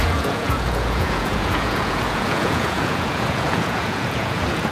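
Steady outdoor ambience of wind and water: an even, featureless rush with no distinct events.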